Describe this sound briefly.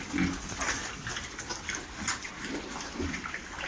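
Pigs grunting and moving about a concrete pen: irregular short grunts among many small clicks and knocks.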